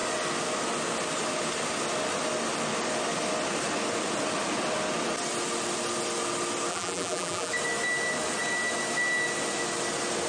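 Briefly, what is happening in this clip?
Heavy forging machinery running steadily: a dense rushing noise with several faint whining tones that come and go, and no hammer blows.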